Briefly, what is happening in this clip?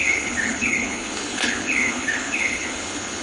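Tropical forest insects: a steady high drone.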